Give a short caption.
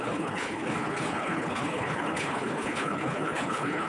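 Paper-plate sheet-making machine running steadily, a loud mechanical clatter of rollers and conveyor with fast, regular clicking.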